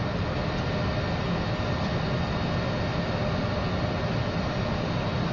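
Cessna 208 Grand Caravan's Pratt & Whitney PT6A turboprop and propeller running steadily at low taxi power, heard from the cockpit as a constant loud drone with a faint steady whine above it.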